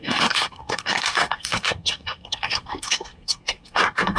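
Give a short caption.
Close-miked chewing and biting of a flaky salted egg yolk pastry: a run of small crumbly crunches and mouth sounds.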